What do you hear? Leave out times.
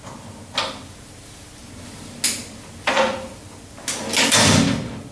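Grey metal cover panel on a water-jetting machine being handled and slid open: a few separate knocks and clunks.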